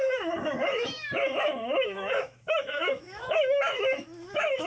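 Dog whining and yipping at a cat: a string of loud, wavering calls that slide up and down in pitch, one after another with short breaks.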